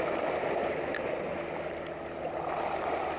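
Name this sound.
waves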